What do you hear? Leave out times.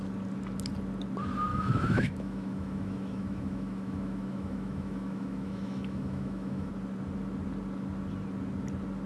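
A steady low hum.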